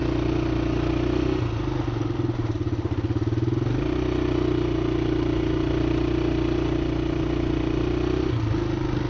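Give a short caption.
ATV engine running steadily as the quad is ridden slowly along a dirt track, its note dipping and rising a little now and then.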